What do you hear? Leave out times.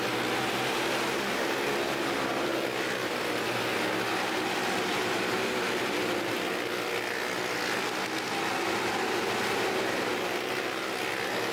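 Several motorcycle engines running steadily at high revs as the bikes circle the vertical plank wall of a wall-of-death drum.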